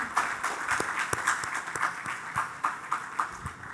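Audience applauding, many hands clapping at once, fading toward the end.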